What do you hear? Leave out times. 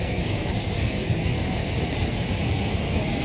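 Floodwater pouring through a dam's row of open spillway shutters and crashing into the river below, a steady rushing at constant loudness. The flood release is running with the reservoir full.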